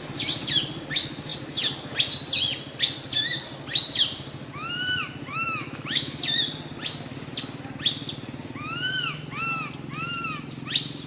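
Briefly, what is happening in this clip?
Infant macaque crying: repeated short arching squeals, often in quick runs of two or three, with brief pauses between runs.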